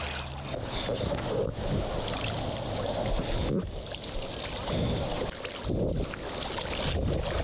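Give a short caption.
Water splashing and sloshing around a camera held just above the surface while a surfer paddles a surfboard.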